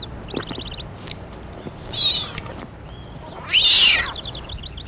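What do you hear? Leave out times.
Newborn cougar kittens calling with high, thin chirps and mews, broken by short rapid trills.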